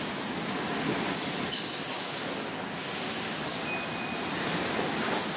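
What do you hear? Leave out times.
Automatic PET water bottling line running: a loud, steady rush of air and machine noise with frequent short bursts.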